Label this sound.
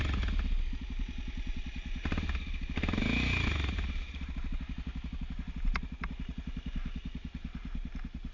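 motorcycle engine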